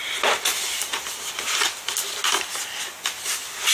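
Cardboard and clear plastic window box being opened and handled by hand: a few short clicks and rustles of flaps and plastic. The sharpest come right at the start, about half a second in, and just before the end.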